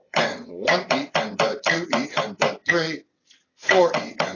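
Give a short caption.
Drumsticks playing a 4/4 reading exercise on a drum at 60 beats per minute.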